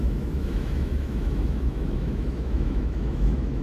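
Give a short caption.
R46 subway train pulling out of an elevated station, its wheels clattering over the rail joints.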